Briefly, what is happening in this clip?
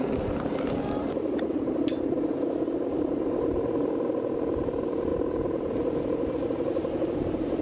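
Steady droning hum of Balinese kite hummers (guangan), taut bamboo bows vibrating in a strong wind.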